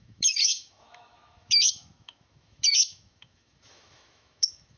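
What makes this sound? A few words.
lovebird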